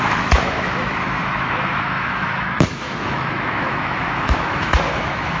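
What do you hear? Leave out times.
Aerial firework shells bursting in the sky.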